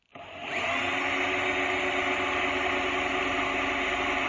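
Handheld electric drill boring a small pilot hole into a steel axe head: it spins up about a third of a second in, rising to full speed within half a second, then runs at a steady whine until it stops suddenly.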